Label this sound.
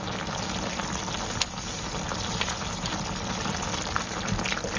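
liquid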